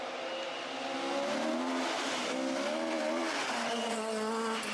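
Rally car engine revving hard as the car approaches at speed and passes close by, its pitch rising and falling with the throttle and growing louder, loudest about four seconds in.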